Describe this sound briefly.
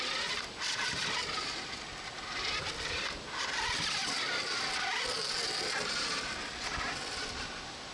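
XMODS mini RC car's small electric motor and gears whining, revving up and down again and again.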